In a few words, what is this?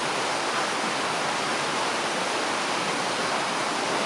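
rushing noise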